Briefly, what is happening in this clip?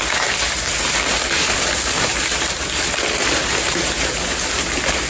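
Packaging rustling and crinkling as it is handled, with many small irregular crackles.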